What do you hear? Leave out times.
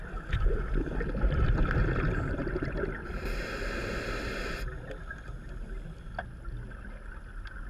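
Scuba regulator breathing heard underwater.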